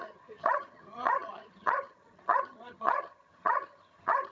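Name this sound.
dog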